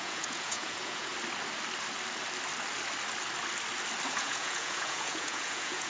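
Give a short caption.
Shallow mountain stream running steadily over rocks and small cascades.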